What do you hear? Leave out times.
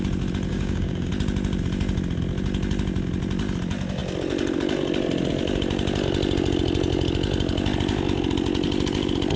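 Stihl two-stroke chainsaw running at idle.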